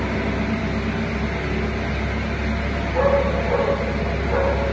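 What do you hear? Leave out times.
Clever 150 mm slotting machine running, its electric motor and ram drive giving a steady hum with several constant tones.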